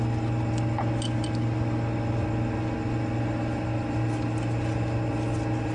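Steady low mechanical hum, with a few faint clicks and a brief squeak about half a second in from hands working among the engine-bay hoses.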